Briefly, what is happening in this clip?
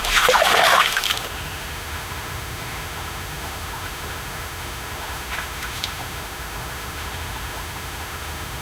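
Wild leeks being swished and rinsed in a shallow creek.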